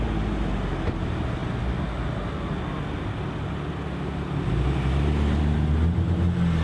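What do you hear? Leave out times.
BMW M3 F80's twin-turbo straight-six running through Akrapovic straight pipes: a loud exhaust note at low speed, with several short revs that rise and fall as the car pulls away.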